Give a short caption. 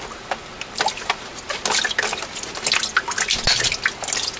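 Irregular sharp clicks and taps of hand tools working a crimp ring onto a PEX tee, a few of them much louder, with water dripping from the cut pipe.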